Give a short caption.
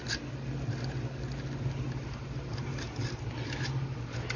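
Light scraping and a few sharp clicks as a PP electrical cable is pushed by hand through the hole in the back of a plastic flush-mount wall box, over a steady low hum.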